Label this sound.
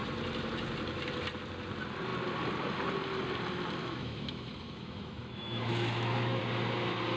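truck engine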